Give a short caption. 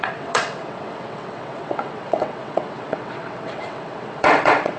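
Kitchen utensils knocking and clicking on a counter, cutting board and bowl: a few light taps and ticks.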